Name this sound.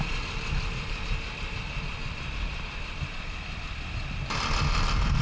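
bulldozer engine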